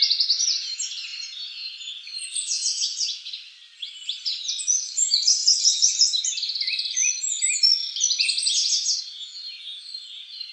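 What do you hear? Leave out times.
Small songbirds singing.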